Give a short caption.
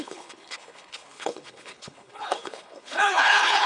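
Soft tennis rally.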